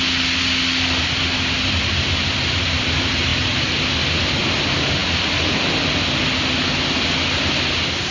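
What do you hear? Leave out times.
High-pressure spray jets of a Tammermatic T700 rollover car wash hissing onto a vehicle over the steady hum of the wash's pump.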